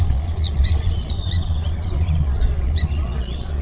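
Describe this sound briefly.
A chorus of wild birds calling in a marsh, many short chirps overlapping, with a steady low rumble underneath.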